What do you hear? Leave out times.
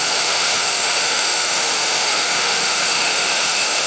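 Aermacchi M-346 (Italian Air Force T-346A) jet trainer with its twin Honeywell F124 turbofans running on the ground: a loud, steady jet rush with several high whining tones held at constant pitch.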